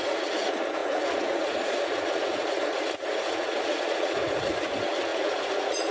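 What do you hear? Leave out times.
Metal lathe running steadily while a long reamer rod is fed by hand through an air rifle barrel to ream its bore.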